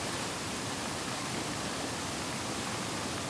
From the center of downtown Detroit comes a recording of the large Campus Martius "Woodward Fountain". I recorded this on a muggy late June evening in 2014 on a Tascam DR-07. You can hear variations in how the water is being shot into the air and falling back and then over the edge, as well as some nice urban ambiance.
Detroit, MI, USA, 22 June 2014, ~21:00